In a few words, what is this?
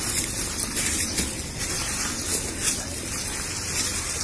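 footsteps on leaves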